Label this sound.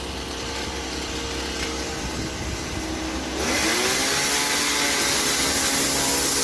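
hedge trimmer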